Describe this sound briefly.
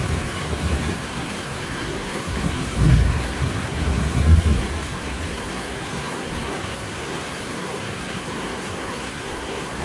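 Heavy tropical downpour: a steady, dense hiss of rain falling on leaves, roofing and the ground, with water streaming off the roof edge.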